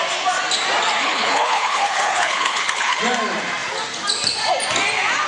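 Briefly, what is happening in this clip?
Live basketball game sounds: the ball bouncing on a hardwood court and sneakers squeaking in short chirps, with players and spectators calling out.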